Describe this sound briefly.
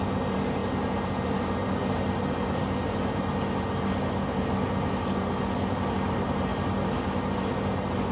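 Empty front-loading washing machine drum spinning at steady speed, a constant motor hum on the spin of a quick wash.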